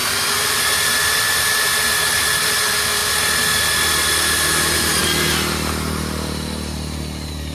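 Corded electric drill starting up and boring into a wooden board, running at a steady high whine for about five and a half seconds, then slowing with a falling pitch.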